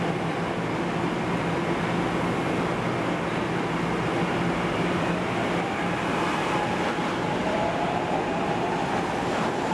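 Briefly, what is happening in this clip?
SEPTA Market-Frankford Line Adtranz M-4 subway train pulling out of an underground station.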